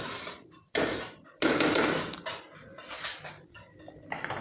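A stand mixer's wire whisk attachment knocked against the rim of the stainless steel mixing bowl to shake off Italian meringue: two sharp knocks about a second and one and a half seconds in, followed by fainter clatter as the attachments are handled.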